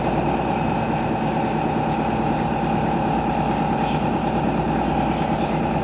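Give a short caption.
Countertop electric rotisserie oven running, its spit turning: a steady motor hum with a constant mid-pitched tone.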